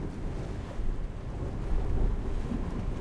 Sea (under a rock)
Phasing, Field-recording, Sea, Waves